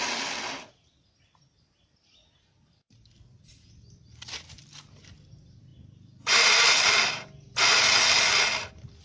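Honda scooter's electric starter motor whirring free in three short bursts of about a second each, without turning the engine over. The starter's one-way clutch is not engaging the crankshaft, its rollers worn out of round.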